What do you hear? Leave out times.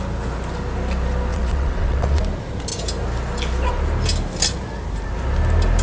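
A metal shovel scraping and clinking among charcoal embers under a clay stove, with scattered sharp metallic clinks, over a steady low rumble.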